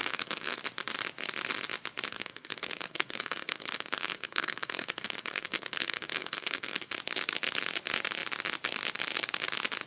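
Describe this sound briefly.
Weco 'Hexentanz' firework fountain crackling: a dense, rapid crackle of many small crackling stars.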